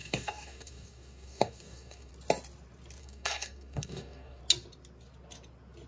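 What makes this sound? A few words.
frying food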